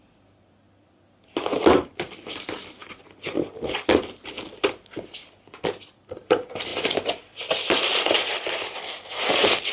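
Cardboard shoe box handled and opened: scattered knocks and scrapes of the card, starting about a second in. From about seven seconds in comes a steady crinkling rustle of tissue paper wrapping as a hand reaches into the box.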